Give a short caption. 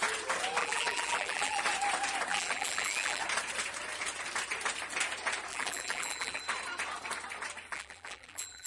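Small metal desk bell rung by a pug pressing it with its paw: clear dings that ring on.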